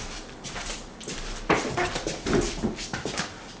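Heavy sofa being lifted and shifted: scattered knocks and bumps, with a few brief high-pitched vocal sounds about two seconds in.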